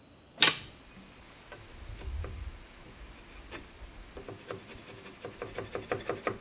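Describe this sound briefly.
Insects keep up a steady high-pitched buzz. It is broken by a handful of sharp knocks.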